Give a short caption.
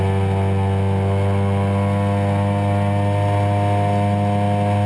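DA-100 twin-cylinder two-stroke petrol engine and propeller of a 40% scale Super Cub RC float plane, heard close up from on board.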